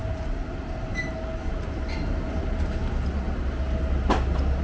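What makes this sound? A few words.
machinery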